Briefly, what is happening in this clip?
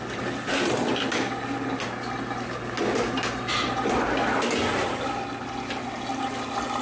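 Aquarium water running and splashing as the overflow drains down into the sump, over a steady low hum.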